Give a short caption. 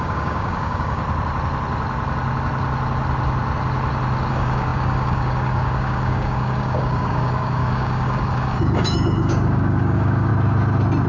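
Old electric vicinal tram running on its track: a steady motor hum and wheel-on-rail rumble with scattered clicks.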